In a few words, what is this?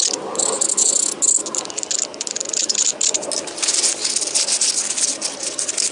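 scraping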